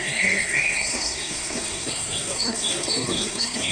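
Tap water running into a plastic sprouting tray of clover sprouts over a stainless steel kitchen sink, giving the sprouts a quick rinse. A few short high chirps sound in the first second.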